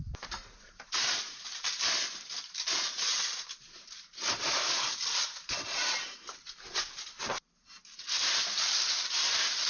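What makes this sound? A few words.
scraping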